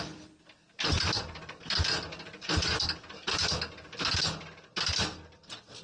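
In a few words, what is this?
scooter engine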